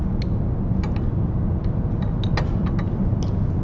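Light, irregular clicks and taps of glass test tubes being handled in and against a wire test-tube rack, about ten in all, over a steady low background hum.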